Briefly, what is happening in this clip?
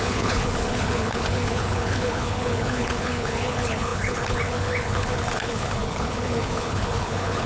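Honey bees buzzing at a hive entrance: a steady, wavering hum, with scattered sharp clicks and ticks over it.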